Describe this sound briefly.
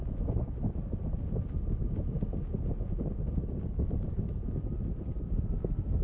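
Wind buffeting the microphone of a camera riding on a parasail high over the sea, a steady gusty rush heavy in the low end. A faint steady high whine runs underneath.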